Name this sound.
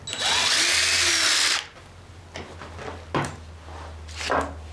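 power drill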